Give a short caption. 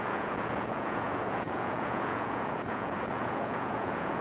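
Steady rush of wind buffeting a motorcycle-mounted camera's microphone at highway speed, with the motorcycle engine's steady drone underneath.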